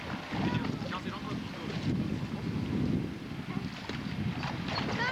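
Wind rumbling on the camcorder microphone in uneven gusts, with indistinct voices and a few high chirping sounds near the end.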